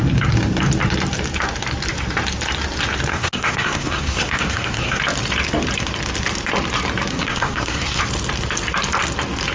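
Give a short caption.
Battered butterbur buds frying as tempura in hot oil in a pan, sizzling with scattered pops and crackles.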